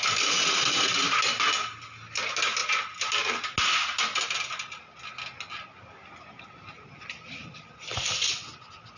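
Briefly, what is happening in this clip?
Steel tape measure blade being pulled out and slid back, rattling and rasping in irregular bursts.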